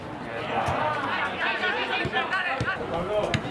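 Several players' voices calling out and talking on a football pitch during play, none of it clear words, with a sharp knock of the ball being struck right at the start and a few fainter knocks later.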